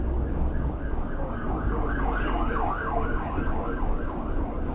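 Emergency vehicle siren in a fast yelp, sweeping up and down about three times a second, growing louder toward the middle and fading near the end, over the steady low rumble of the bus it is heard from.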